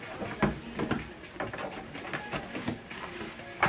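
Scanner lid of an HP Envy 6030 all-in-one printer being handled and lifted open, with a few light knocks and a louder clack near the end as it opens.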